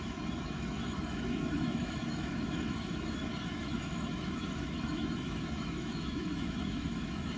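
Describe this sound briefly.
TEP70 passenger diesel locomotive's V16 diesel engine running as the locomotive approaches slowly: a steady low rumble with a faint hum above it.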